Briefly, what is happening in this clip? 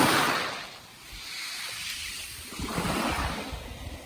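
Small waves washing up a shingle beach and drawing back, heard as swells of rushing noise.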